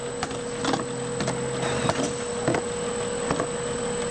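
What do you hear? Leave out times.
Packaging line running: the overcapper, labeler and conveyor give a steady hum with a constant high whine.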